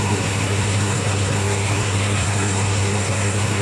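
Steady low hum and hiss of room background noise between sentences, with a couple of faint clicks near the middle.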